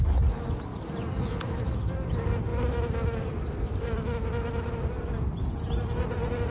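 A flying insect buzzing steadily, its hum wavering slightly in pitch. There is a brief low rumble at the very start.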